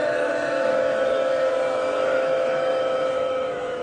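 Voices at a Muharram mourning recitation holding one long, steady lament note together at several pitches at once. The sound eases off slightly near the end.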